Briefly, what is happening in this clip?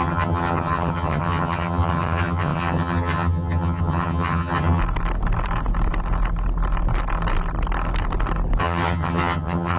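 Engine of a turbocharged Ford Focus ZX3, a four-cylinder, running with a steady drone, heard loud from inside the cabin along with road and wind noise.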